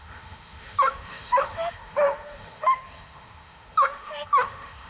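A dog barking sharply six times, mostly in pairs about half a second apart.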